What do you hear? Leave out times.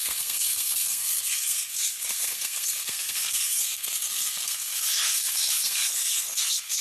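Compressed-air blow gun hissing as it blows sawdust off a chainsaw's plastic recoil starter cover.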